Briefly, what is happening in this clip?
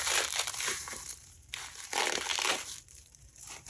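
Plastic bubble wrap crinkling and rustling in irregular bouts as hands pull it apart.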